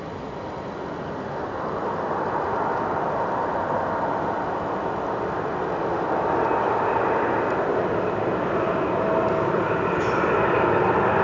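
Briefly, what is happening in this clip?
Airbus A330-300 airliner on final approach with its landing gear down.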